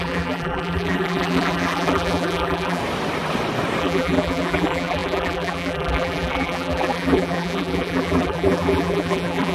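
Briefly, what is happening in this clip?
Floodwater rushing and splashing steadily along the side of a vehicle as it drives through a deeply flooded street, with a low rumble underneath.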